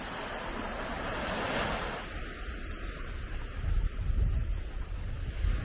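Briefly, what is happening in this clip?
Small waves lapping and washing up a sandy beach.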